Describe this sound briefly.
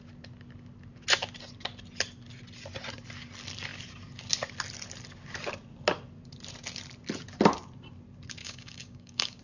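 Clear plastic wrapping crinkling and tearing as a boxed sharpening stone is unwrapped, with scattered sharp clicks and taps from handling the box and the stone's plastic case.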